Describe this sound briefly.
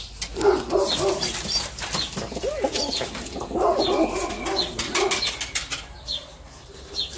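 Serbian highflyer pigeons flapping their wings in short flurries, with pigeons cooing in between.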